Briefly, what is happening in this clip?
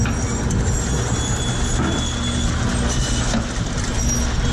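Potato unloading and grading conveyors running with potatoes on them: a steady mechanical rattle over a low motor drone.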